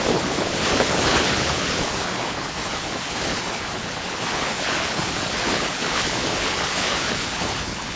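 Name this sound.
waves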